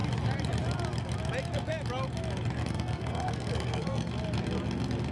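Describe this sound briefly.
Drag-race Chevelle's engine revving hard with tyre squeal during a burnout.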